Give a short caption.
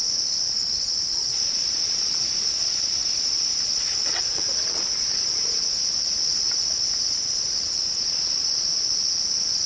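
Steady high-pitched trilling of an evening insect chorus.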